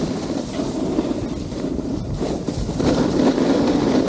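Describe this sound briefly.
Wind buffeting an action camera's microphone at riding speed down a groomed ski slope, a steady low rush that swells and eases, mixed with the hiss of a snowboard sliding on the snow.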